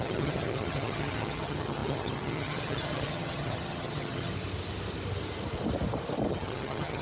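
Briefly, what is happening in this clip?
Wind buffeting the phone's microphone in a steady rumble.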